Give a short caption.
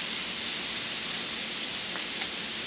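Water, Worcestershire sauce and lemon juice sizzling and bubbling in a hot frying pan over the liver drippings, starting to cook down into a pan sauce. A steady hiss.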